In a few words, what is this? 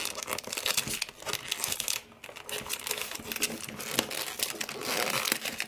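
plastic wrapper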